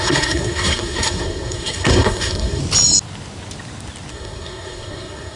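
A few light knocks, then one loud thump about one and a half seconds in, after which only a faint steady hiss remains.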